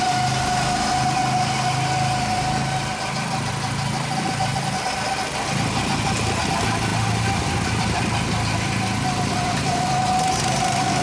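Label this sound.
go-kart engine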